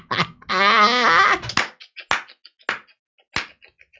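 A drawn-out, wavering voice sound, then four sharp smacks about two-thirds of a second apart, with faint light ticks between them.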